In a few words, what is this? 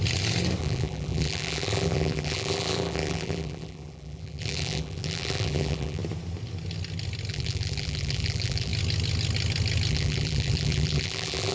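car engine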